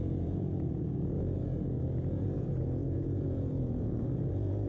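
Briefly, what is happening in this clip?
Dirt bike engine running on a rough trail, its pitch rising and falling as the throttle is opened and eased off.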